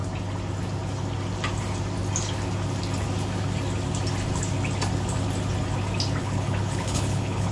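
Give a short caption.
Sambusa deep-frying in hot oil in a small pan: a steady sizzle over a constant low hum. A metal slotted spoon gives a few light clicks against the pan now and then.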